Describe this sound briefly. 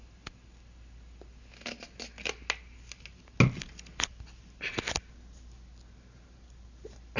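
Mouth noises from someone holding a mouthful of hot sauce.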